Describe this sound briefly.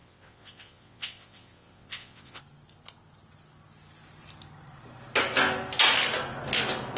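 Hand ratchet wrench clicking in bursts as bolts on a mower gearbox's shield bracket are run in, with a few lone clicks in between.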